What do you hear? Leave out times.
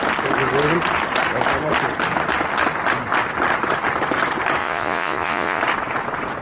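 Crowd applauding with dense, irregular clapping, with a few voices among it.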